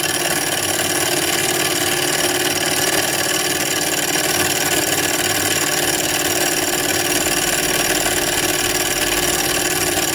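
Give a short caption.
Small Stirling engine running steadily at speed on an HHO (oxyhydrogen) flame and spinning a tiny DC motor used as a dynamo. It makes an even mechanical whir with a steady hiss over it.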